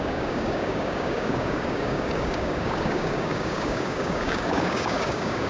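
Shallow creek water running steadily over rocks, with a couple of faint brief sounds about five seconds in.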